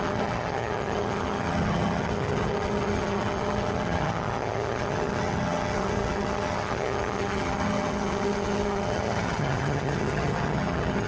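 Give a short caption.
Pterodactyl Ascender II ultralight's engine and propeller running with a steady drone.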